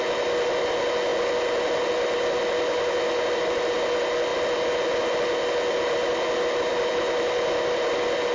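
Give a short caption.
Helicopter in flight, heard from inside the cabin: a loud, unchanging drone with a steady whine held at several fixed pitches.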